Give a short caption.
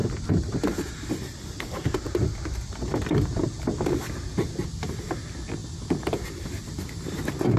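Irregular knocks, creaks and rattles of a Ram 2500's factory side mirror being wiggled by hand against the door.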